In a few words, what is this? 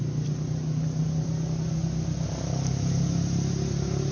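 engine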